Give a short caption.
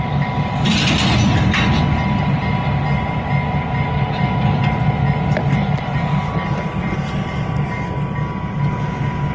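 Diesel-electric locomotive's engine running steadily as it slowly hauls a boxcar.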